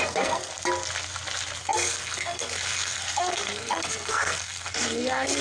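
Broken wheat (daliya) sizzling as it is fried in hot oil with potatoes in an iron kadhai. A metal spatula scrapes and stirs it against the pan.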